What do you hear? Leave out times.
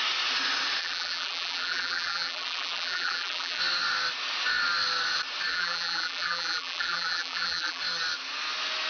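A few loud scrapes and knocks of steel parts being handled.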